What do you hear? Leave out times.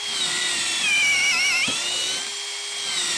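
Ryobi P251 brushless cordless hammer drill boring through a 4x4 wood post with a long spiral wood bit, under continuous load.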